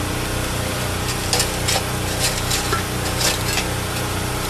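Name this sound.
charcoal briquettes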